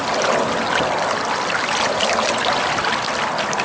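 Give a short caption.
Water rushing and trickling along the hull of a small sailboat, a Beneteau First 20, under way, with scattered small clicks and knocks. A faint steady high tone runs underneath.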